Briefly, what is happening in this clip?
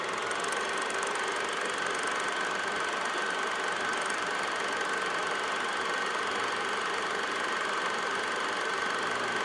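Film projector running.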